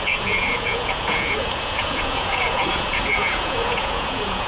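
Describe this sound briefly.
Steady in-car road and engine noise from a car driving slowly and coming to a stop, with a faint, indistinct voice underneath.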